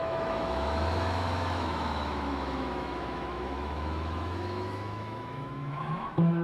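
A motor vehicle engine running with a low rumble and road noise, under a steady high tone. The rumble fades after about five seconds, and plucked guitar notes come in near the end.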